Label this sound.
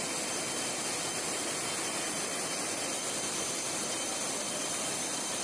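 river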